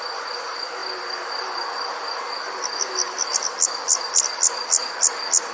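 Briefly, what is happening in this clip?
Night insects calling: a steady high-pitched trill.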